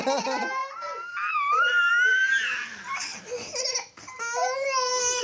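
Young children laughing and squealing while play-wrestling: a quick burst of laughter at the start, then long high-pitched squeals and more laughing.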